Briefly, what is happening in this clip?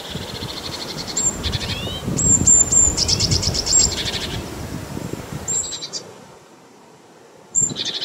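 Small songbirds singing faintly.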